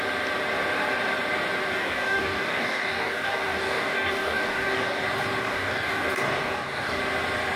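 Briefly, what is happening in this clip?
Tuda metal lathe running with its spindle and chuck turning: a steady mechanical hum with several steady whining tones, and a few brief clicks.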